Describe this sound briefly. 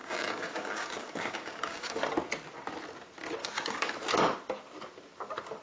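Cardboard box and inserts rustling and scraping as a plastic toy vacuum cleaner is worked out of its packaging, with irregular small knocks of hard plastic against cardboard.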